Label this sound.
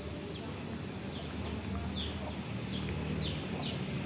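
animal call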